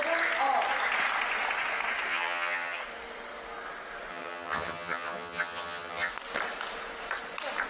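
Spectators applauding, with a few voices, for about three seconds after a point ends. About four and a half seconds in, sharp irregular clicks of a table tennis ball begin, bouncing on the table and off the rackets as the serve and rally get under way.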